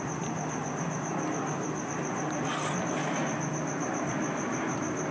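A cricket chirping in a steady, evenly pulsed high trill that runs on without a break, over a faint background hiss.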